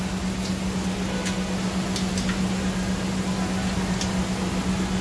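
Scattered sharp clicks and taps of hand tools and parts being handled during engine disassembly, about half a dozen, the loudest right at the start, over a steady low hum.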